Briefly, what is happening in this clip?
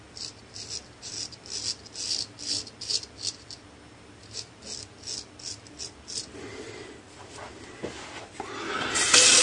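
Gold Dollar 66 straight razor scraping through lather and stubble on the neck in a run of short, faint strokes.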